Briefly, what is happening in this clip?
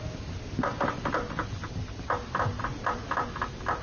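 Celluloid-type table tennis ball bounced on the tabletop again and again, faint quick light taps in groups of about four, the server's routine before serving.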